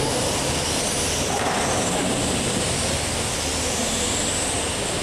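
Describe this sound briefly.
High-pitched whine of 1/12-scale electric RC pan cars, rising and falling in pitch as they accelerate and brake around the track in a large sports hall.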